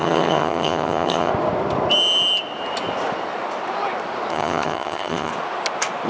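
Referee's whistle: one short, steady blast about two seconds in, signalling the kickoff, heard over voices and outdoor background noise.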